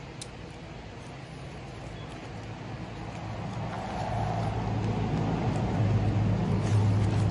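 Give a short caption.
AstroAI 20V cordless tire inflator's compressor running steadily while it inflates an inflatable donut float through its valve adapter.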